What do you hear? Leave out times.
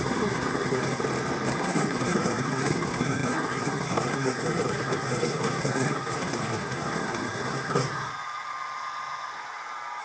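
Sieg SX2P mini mill spindle spinning up with a rising whine.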